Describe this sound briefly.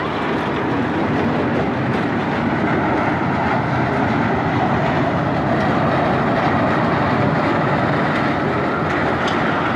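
Steady, loud din of a funfair: ride machinery running, mixed with crowd voices.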